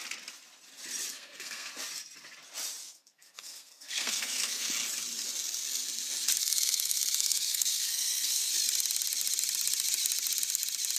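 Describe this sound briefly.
Two battery-powered toy train engines pushing nose to nose on plastic track, their small electric motors and plastic gears whirring and rattling steadily.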